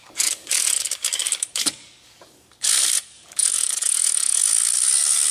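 Hand ratchet with a Torx T40 bit clicking as the timing belt tensioner bolt on a Ford 1.6L EcoBoost engine is backed out: a few short runs of clicks, then a long run of fast clicking from about three and a half seconds in.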